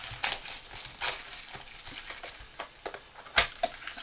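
Trading-card packaging being handled and torn open: crinkling plastic wrapper and foil packs with irregular crackles and small clicks, and one sharp snap about three and a half seconds in.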